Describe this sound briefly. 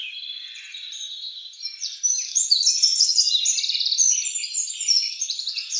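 Many small birds chirping and twittering in a dense chorus of quick, high notes, some in rapid trills.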